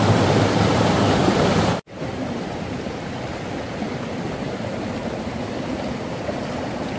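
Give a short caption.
Steady rush of water from a waterfall and creek.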